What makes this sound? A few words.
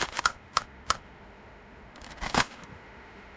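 toy blaster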